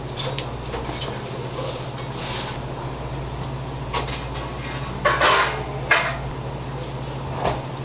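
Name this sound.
pans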